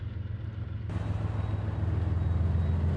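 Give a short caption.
GE Evolution-series (GEVO) diesel locomotive running loud as a mid-train distributed power unit.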